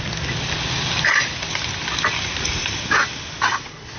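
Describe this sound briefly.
Rustling palm fronds with many irregular sharp snaps and cracks, as a long-poled harvesting sickle hooks and cuts at an oil palm's fronds.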